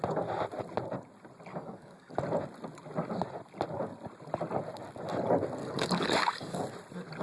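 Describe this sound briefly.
Lake water splashing and gurgling irregularly against the hull of a moving Hobie Outback kayak.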